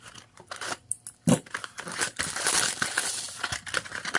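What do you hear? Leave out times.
Plastic shrink wrap crinkling and tearing as a cardboard trading-card blaster box is unwrapped and opened, with a few sharp knocks from the box being handled.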